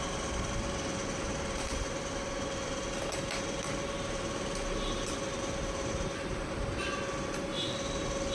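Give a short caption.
A steady mechanical hum with a constant pitch runs throughout. Now and then a steel spoon clinks against the plates.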